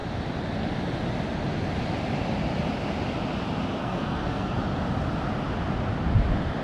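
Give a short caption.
Ocean surf breaking and washing on a beach, a steady rushing noise.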